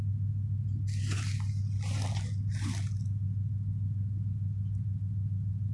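A dog pawing and nosing in short lawn grass: a few short rustling, crunching bursts, mostly in the first half, over a steady low hum.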